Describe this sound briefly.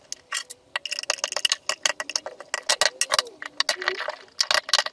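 Small metal parts and hand tools clicking and clinking against the metal housing of a Bosch warm-up regulator as it is worked on by hand.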